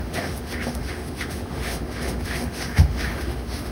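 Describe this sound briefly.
A towel rubbed and dabbed over the round drills of a diamond painting canvas.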